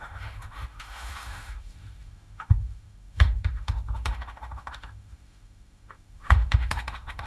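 Knife cutting a tray of baked basbousa (semolina cake): scraping through the crust and knocking against the bottom of the metal baking tray in a few sharp clicks, with scratchy scraping about half a second in and again near the end.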